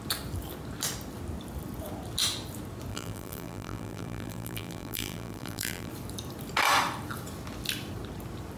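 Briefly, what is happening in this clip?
Close-miked chewing and wet mouth sounds of a person eating biryani rice and chicken masala by hand.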